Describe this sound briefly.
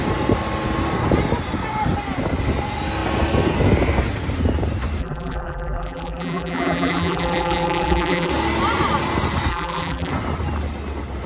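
Side-by-side UTV running under way over a dirt trail, with its engine rumbling and the open cabin rattling and knocking over bumps.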